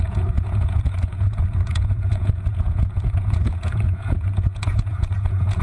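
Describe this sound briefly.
Mountain bike riding fast down a rough dirt trail, picked up by a handlebar-mounted GoPro: a steady low rumble of tyre and frame vibration with frequent rattles and knocks from the bike over the bumps.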